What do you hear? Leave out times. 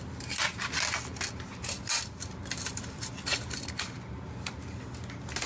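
Irregular sharp plastic clicks and taps from an HP EliteBook 8540P laptop's hard-drive access plate as it is slid into place and pressed down by hand, over a faint steady hum.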